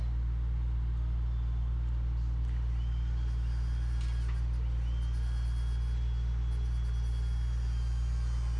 Roman-Herzog-Straße, München, Deutschland - Major Construction Site Freiham
A new district of Munich is being built in Freiham.